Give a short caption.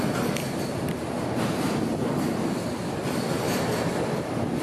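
Steady rumble and whir of vehicles crossing a steel truss bridge's open steel-grate road deck.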